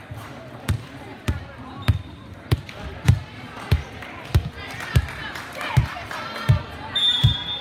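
A volleyball being bounced repeatedly on a hardwood gym floor, a sharp thud about every two-thirds of a second, over background chatter in the hall. A short, high referee's whistle sounds near the end.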